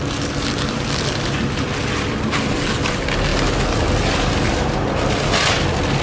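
Protective plastic film being peeled off a steel-framed door and bunched up, crackling and rustling, with a louder crinkle about five seconds in.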